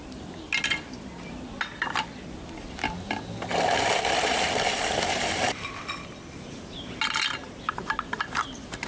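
Hand-cranked rotary nut grater grinding hazelnuts, with two stretches of steady grating about two seconds long, one about three and a half seconds in and one near the end. Between them come sharp clicks and clatters of hard hazelnuts being handled and dropped into the grater.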